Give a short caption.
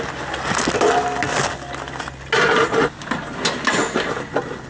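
Handling noises as a portable kerosene camping heater is lifted out of its padded carry bag and moved into the tent: scattered knocks, rustles and bumps.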